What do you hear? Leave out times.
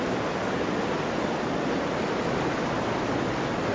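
A small river in high water rushing over rapids: a loud, steady roar of white water breaking over stones and around a fallen branch.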